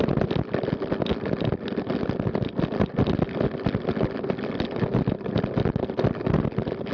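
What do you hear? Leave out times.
Road bicycle juddering over cobblestones, with the bike and the camera mounted on it rattling in a dense, continuous clatter.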